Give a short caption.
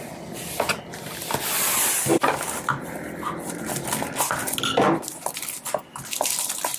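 Cardboard perfume boxes being handled and opened, rustling and scraping, with scattered small clicks and knocks as boxes and glass bottles are set down.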